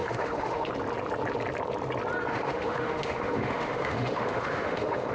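A pot of stew peas boiling, a steady bubbling with many small irregular pops.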